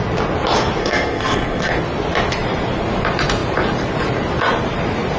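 About eight small, sharp clicks and taps at uneven intervals as a laptop's metal CPU heatsink and its small parts are handled and fitted onto the motherboard, over a steady hiss.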